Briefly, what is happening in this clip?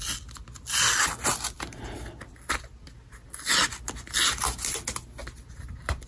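Green painter's tape being peeled and torn off a stack of plastic card toploaders, in several short rips with quieter handling of the plastic between.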